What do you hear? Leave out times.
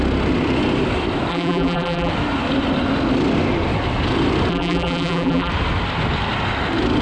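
Four Predator 212 single-cylinder four-stroke engines on an all-wheel-drive go kart running together under throttle.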